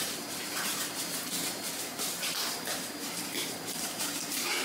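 Near-quiet room with a faint steady hum and scattered soft taps and rustles of a person moving about, with a slightly louder rustle near the end.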